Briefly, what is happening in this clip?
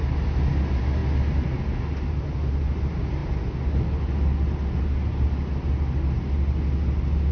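Steady running rumble of a moving train heard inside the upper deck of an SNCF V2N double-deck coach: wheels rolling on the rails, a deep low drone with a hiss of running noise above it.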